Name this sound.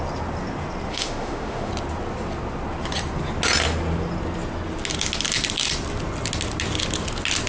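lettuce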